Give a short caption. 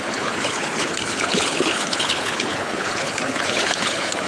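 Small stream's water rushing steadily.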